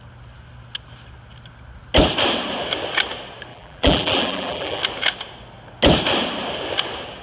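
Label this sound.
rifle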